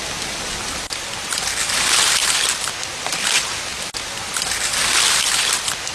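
Wood campfire crackling, with irregular sharp pops over a hissing background, as a coiled snake grills on a spit above it.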